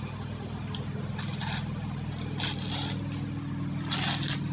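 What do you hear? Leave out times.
Paper sticker label being slit and torn off a rolled foam yoga mat, in about five short rasping rips, over a steady low engine-like hum.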